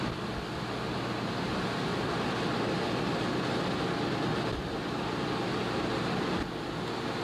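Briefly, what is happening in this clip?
Boat under way: the rush of the wake and wind buffeting the microphone over a steady low engine hum, with a few sudden drops in loudness.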